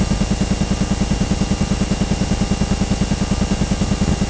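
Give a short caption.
Film projector running: a steady, fast, even mechanical chatter from the projector's film transport.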